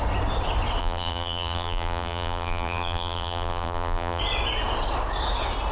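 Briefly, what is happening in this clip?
Forest ambience: a steady low rumble and hiss with many short bird calls and chirps scattered throughout.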